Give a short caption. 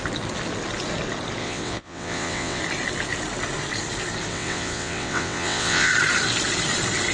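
Whole spice-coated fish frying in hot oil in an iron kadai.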